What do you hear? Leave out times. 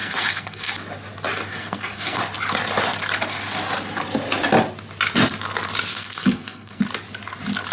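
Unboxing a Plarail toy train: a cardboard box and the clear plastic wrapping around the train's cars are handled and pulled open. Scattered clicks and scrapes throughout.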